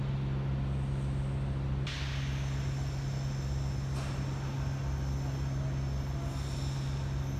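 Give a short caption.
Steady mechanical drone of construction machinery running in a subway station excavation.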